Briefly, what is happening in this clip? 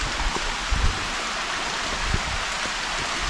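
Small waterfall running at a low trickle, giving a steady, even hiss of falling water.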